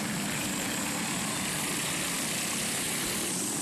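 Go-kart engines running steadily as karts race past.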